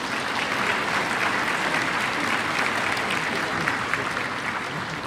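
A large audience clapping together. The applause swells within the first second and then slowly fades toward the end.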